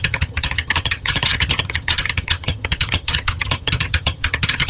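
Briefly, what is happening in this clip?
Mechanical keyboard typing: a Monsgeek M3 TKL with stock Akko V3 Cream Yellow linear switches and Drop MT3 Cyber keycaps. A few separate key strikes come first.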